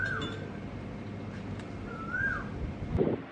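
A bird's whistled call, a short note that rises and then falls, heard twice over a steady background hush, with a few knocks near the end.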